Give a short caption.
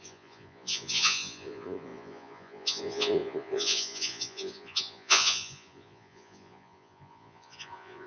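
Metal clicking and clinking of a wrench and nuts and lock washers being run onto the bolts of a steel sign bracket.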